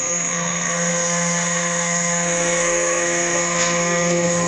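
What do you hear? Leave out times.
Hydraulic metal-chip briquetting press running, its motor and hydraulic pump giving a steady hum with a high whine above it.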